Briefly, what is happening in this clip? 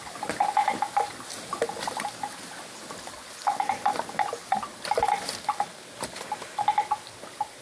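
Water buffalo drinking from a shallow stream: wet slurping and sucking sounds in quick, irregular gulps.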